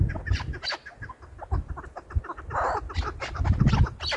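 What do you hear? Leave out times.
Chukar partridges calling in a rapid run of short clucking notes.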